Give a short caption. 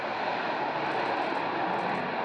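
Saab JAS 39 Gripen's single jet engine at full power in afterburner on a short take-off and climb-out.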